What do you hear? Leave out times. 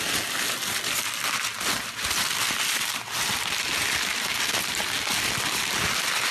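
Bubble wrap, packing peanuts and newspaper rustling and crinkling as hands rummage through a cardboard box of packing material, a steady run of crackles and crinkles.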